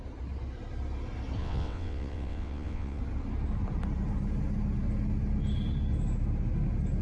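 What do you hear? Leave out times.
A moving car heard from its open window.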